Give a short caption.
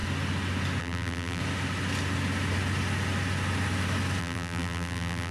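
LiuGong motor grader's diesel engine running steadily with a deep drone, growing gradually louder as the machine comes closer while its blade pushes gravel. A few faint clicks sound over it.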